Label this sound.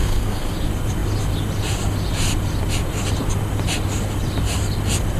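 pencil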